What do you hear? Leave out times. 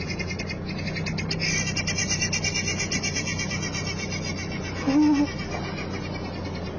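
Rapid, pulsing high-pitched trilling of wildlife in the bush.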